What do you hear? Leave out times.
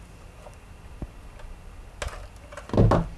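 Handling clicks and knocks of spring-loaded wire strippers working a short length of hookup wire.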